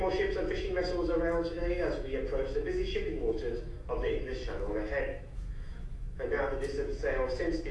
Western Approaches, North Atlantic Ocean. - Announcement
Recorded while walking around the art gallery on the Queen Mary 2 on the final full day of an Atlantic crossing from New York. In the morning we will be ashore at 7am in Southampton.
MixPre 3 with 2 x Beyer Lavaliers